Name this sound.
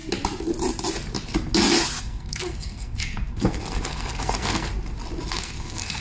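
wrapping paper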